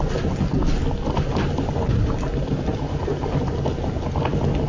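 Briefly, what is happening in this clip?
Water poured into a cup and cookware handled with light clinks, in several short bursts, over a faint steady low hum.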